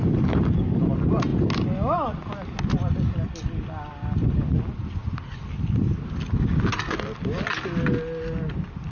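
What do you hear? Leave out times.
People's voices talking and calling out, the words not clear, over a constant low rumbling noise.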